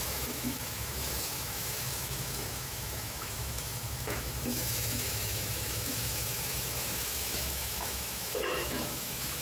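Steady sizzling from a pot on a gas stove as wet jackfruit pieces are dropped into it by hand. A few soft knocks come from the pieces and pot, the loudest about eight and a half seconds in.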